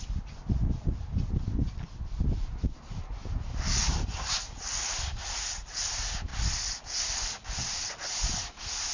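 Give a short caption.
Sandpaper on a hand sanding block rubbing down a car's painted body panels in quick back-and-forth rasping strokes.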